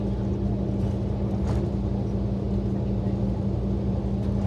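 City transit bus heard from inside the passenger cabin while driving: a steady engine and drivetrain hum over road noise, with a brief faint rattle about two seconds in.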